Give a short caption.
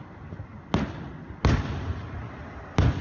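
Aerial firework shells bursting in a display.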